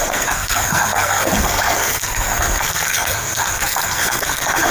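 Footsteps wading through a shallow, stony stream, with irregular splashes and water trickling.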